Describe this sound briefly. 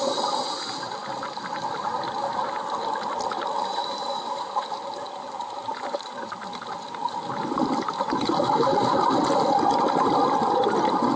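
Scuba diver breathing through a regulator underwater: a brief hiss on each inhalation and long gurgling rushes of exhaled bubbles, rising and falling in slow cycles.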